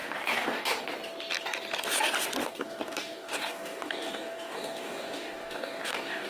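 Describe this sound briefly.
A plastic baby feeding seat being handled and set on a wooden chair.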